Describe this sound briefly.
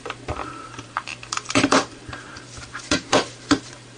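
Plastic clicks and taps as the clear plastic case of an LED fidget spinner is handled and pressed together around its bearing.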